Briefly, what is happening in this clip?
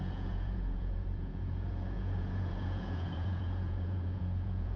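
Class 180 Adelante diesel multiple unit passing close.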